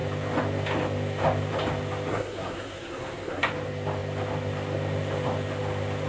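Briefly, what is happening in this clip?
Candy front-loading washing machine tumbling its wash: a steady motor hum with irregular clicks and knocks from the load and water in the drum.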